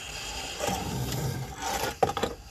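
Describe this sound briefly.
Scattered clicks, knocks and rattles of hard plastic as the removed gauge pod and its white housing are handled, pressed and fitted together by hand.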